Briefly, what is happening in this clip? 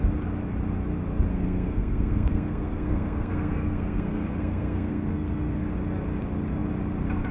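Boat under way, with wind buffeting the microphone and rushing water over a low rumble.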